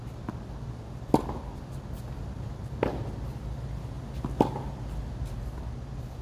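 Tennis ball struck by a racket during one-handed backhand groundstrokes: a sharp pop about one and a half seconds in and another about four and a half seconds in, with a softer hit or bounce between them, over a steady low rumble.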